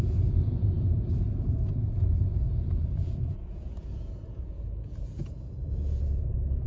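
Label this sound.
car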